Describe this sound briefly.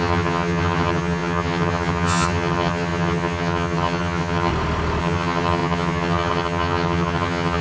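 Nagara 300-type diesel railcar pulling into the station, its engine growing louder as it approaches.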